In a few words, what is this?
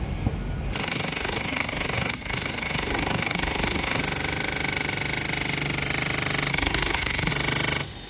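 power tool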